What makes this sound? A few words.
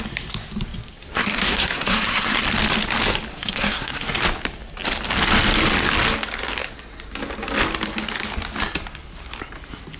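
plastic bag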